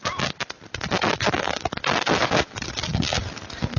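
Crunchy snacks being chewed: irregular crisp crackles and crunches, with denser, louder bursts about one and a half seconds in and near the end.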